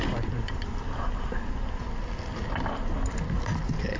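Scattered light clicks and scrapes of a metal hive tool working against wood and honeycomb as comb is cut from the hive cavity.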